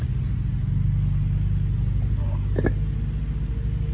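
An engine running steadily with a low, even rumble, and a single sharp knock about three seconds in.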